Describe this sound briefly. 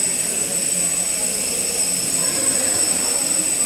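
Small quadcopter's four electric motors and propellers running steadily as it climbs and hovers, a constant buzz with a high-pitched whine.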